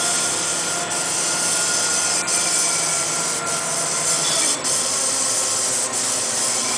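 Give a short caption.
Facade paint-spraying equipment running steadily: a motor drone with a hiss.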